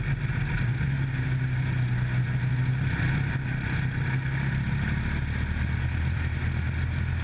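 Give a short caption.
Dirt-track micro stock race car's engine running hard and steady as the car laps the track, heard loud and close from inside the cockpit.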